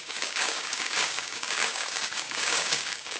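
Clear plastic bag holding small sachets of diamond-painting drills crinkling steadily as it is handled and rummaged through by hand.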